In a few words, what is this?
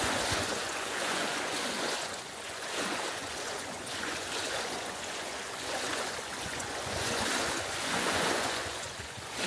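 waves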